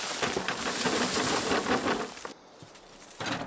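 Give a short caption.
Digging in stony earth.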